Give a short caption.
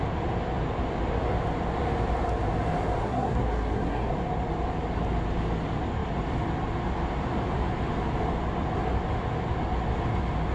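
Kobe Municipal Subway 6000 series electric train running through a tunnel between stations, heard from inside the car: a loud, steady rumble of wheels and running gear with a steady hum over it.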